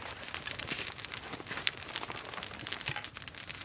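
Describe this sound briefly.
Open wood campfire burning steadily, with a dense run of small crackles and pops.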